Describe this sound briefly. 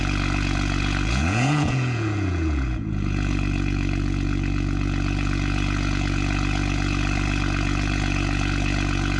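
BMW M2's N55 turbocharged straight-six idling through an Akrapovic exhaust.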